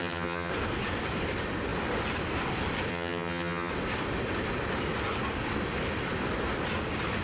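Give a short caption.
Tank cars of a freight train rolling past: a steady clatter of wheels over the rail joints, with high wheel squeal coming and going.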